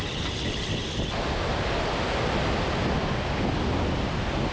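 Strong wind buffeting the microphone over the wash of surf breaking on a beach.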